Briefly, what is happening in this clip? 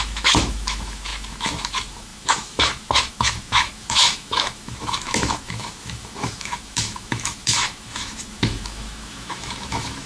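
Metal spoon stirring homemade slime in a clear plastic tub: many irregular clicks, taps and scrapes of the spoon against the tub as the sticky mixture is worked.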